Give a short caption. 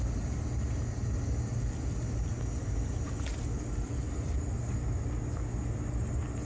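Steady, unbroken high-pitched chorus of insects over a constant low rumble.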